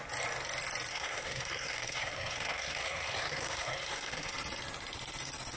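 Rear wheel of an electric bicycle spinning freely, its freewheel pawls clicking in a rapid, even ratchet. The clicking starts suddenly just after the start.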